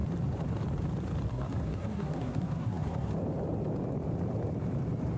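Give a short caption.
Steady wind rushing over the camera microphone during a parachute canopy descent.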